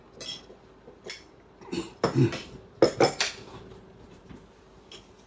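Cutlery and dishes clinking during a meal, in several irregular knocks, the loudest about two and three seconds in.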